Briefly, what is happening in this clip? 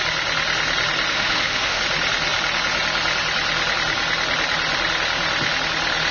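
Band sawmill machinery running steadily with a constant mechanical drone and hum.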